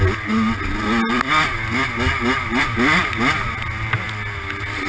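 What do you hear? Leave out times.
Dirt bike engine revving hard, its pitch climbing and dropping again and again as the throttle is opened and closed through the gears, over rushing noise. A few sharp knocks break through.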